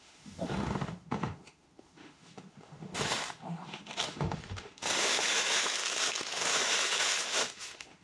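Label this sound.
paper wrapper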